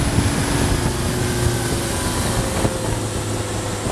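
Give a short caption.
Turbo diesel engine of a jet boat running under way.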